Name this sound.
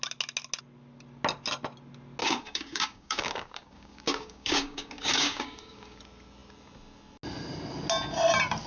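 food preparation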